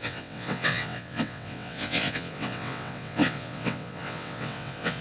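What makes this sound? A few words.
bird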